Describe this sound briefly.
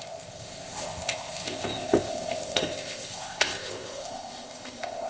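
Dosa sizzling on a hot tawa (flat griddle) while a metal spatula scrapes and taps against the pan, loosening and folding the dosa, with several sharp clicks of metal on pan.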